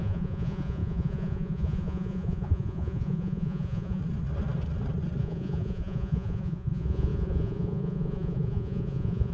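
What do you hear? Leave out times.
Motorcycle under way on the road: engine running steadily with road noise, with no pause.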